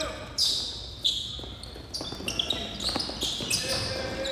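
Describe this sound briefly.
Basketball dribbled on a hard gym floor.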